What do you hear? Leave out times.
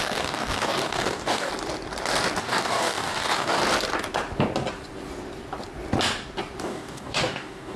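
Rustling and crinkling with sharp crackles throughout, as bathing suits are handled and unpacked from the box.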